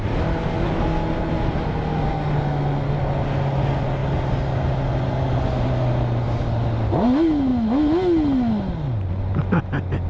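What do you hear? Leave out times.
Sport motorcycle engine running at highway speed under heavy wind rush.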